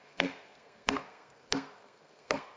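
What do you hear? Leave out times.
A stone tool striking again and again.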